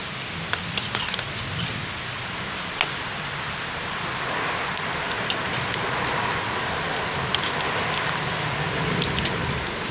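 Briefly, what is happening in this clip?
Wood fire crackling in a small fire pit: scattered sharp ticks and pops.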